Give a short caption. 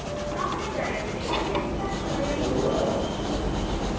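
Red colored pencil shading on paper: a faint, steady rubbing.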